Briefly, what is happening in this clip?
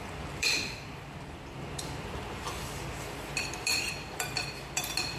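Metal spoons clinking and scraping against ceramic plates and bowls as people eat. A few scattered clinks.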